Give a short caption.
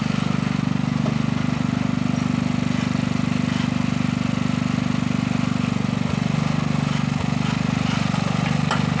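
Craftsman riding lawn tractor's engine running steadily while it pushes a front plow blade.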